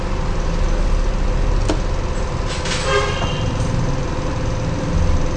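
Steady background noise with a constant hum, a sharp click about one and a half seconds in, and a short horn toot about two and a half seconds in.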